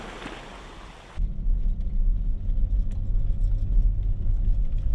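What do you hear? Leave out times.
SUV splashing through a deep muddy puddle.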